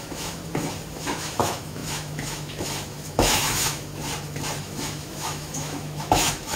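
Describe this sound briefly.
Hands kneading piadina dough on a floured wooden board: soft rubbing and pressing, with a few light thumps.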